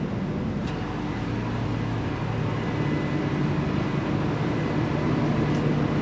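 Steady low hum of a standing train's onboard machinery, with a few faint steady tones, heard inside an air-conditioned chair car coach.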